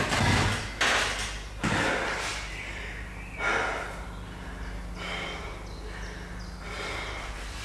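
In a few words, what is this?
thud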